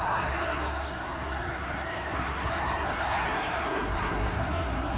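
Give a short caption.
Golf iron striking a ball off the tee.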